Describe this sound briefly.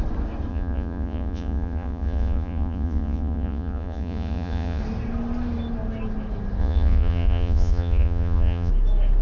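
Engine and road rumble heard from inside a moving single-deck bus.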